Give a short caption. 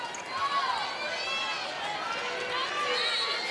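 Arena crowd noise on a volleyball court between rallies.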